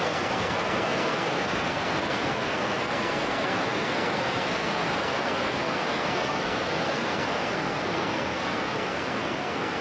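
Ocean surf breaking, a steady rushing wash of waves with no break in it.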